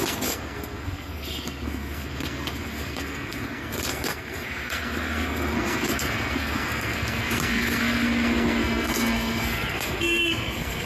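A knife slitting the packing tape along the seams of a corrugated cardboard carton, with sharp irregular clicks and crackles of tape and cardboard, over a steady low rumble in the background.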